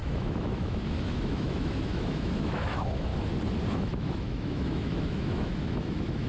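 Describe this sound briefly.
Steady, loud wind rush buffeting a skier's action-camera microphone during a high-speed downhill run at about 50 mph.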